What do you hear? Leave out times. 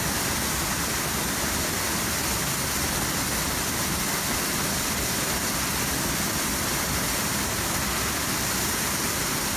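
Rifle Falls, a waterfall whose several streams pour over a cliff into pools below, making a steady, unbroken rush of falling water.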